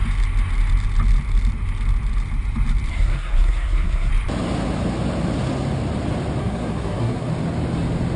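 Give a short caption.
Suzuki 4WD driving along a wet sand beach, heard mostly as heavy wind rumble on an outside-mounted microphone over the vehicle's running and tyre noise.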